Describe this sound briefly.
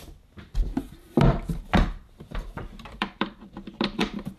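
Knocks, clicks and bumps from a portable suitcase record player's case being handled and tipped up.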